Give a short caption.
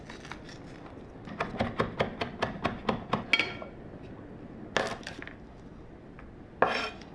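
Food-prep sounds: a chef's knife chopping garlic on a wooden cutting board in a long run of quick light knocks, with separate clicks and clinks of utensils against a glass measuring cup.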